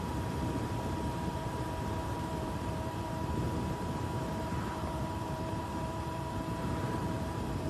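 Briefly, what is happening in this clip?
Electric motor of a Razor MX650 electric dirt bike, upgraded to 72 volts and 3000 watts, whining at near top speed.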